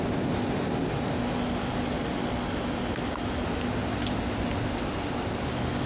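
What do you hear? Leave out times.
Thunder rumbling over a steady outdoor background with a low, even hum.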